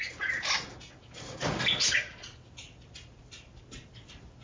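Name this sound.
budgerigar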